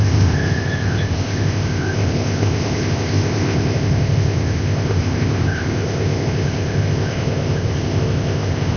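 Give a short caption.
Steady low drone of the safari ride train's engine as the train runs.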